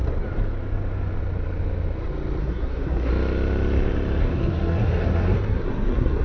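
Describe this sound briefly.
Motorcycle engine running under way, with a constant rush of wind.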